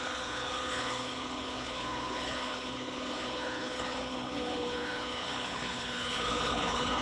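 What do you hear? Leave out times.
Two nitro RC helicopters, an Align T-Rex 700 Nitro and a Gaui X7, flying together: their two-stroke glow engines and rotors whine at several shifting pitches.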